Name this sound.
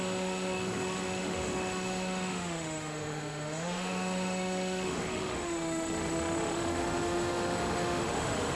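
RC airplane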